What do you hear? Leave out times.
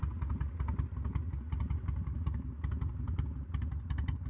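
2003 American Ironhorse Slammer SZ's 107-cubic-inch S&S V-twin engine running through its stock exhaust.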